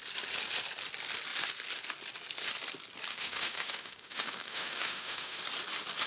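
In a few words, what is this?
plastic wrap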